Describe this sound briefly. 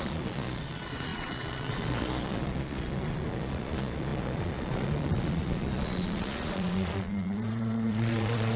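Parkzone S.E.5a's electric motor and propeller running, heard from the onboard camera with wind rushing over the microphone.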